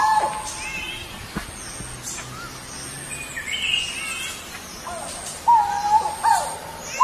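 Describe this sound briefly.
Coral-billed ground cuckoo calling.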